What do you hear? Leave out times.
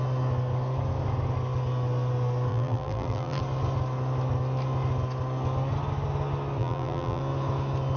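Ski-Doo Skandic SWT snowmobile engine running steadily under load while towing a sled and a 30 ft cedar log through snow.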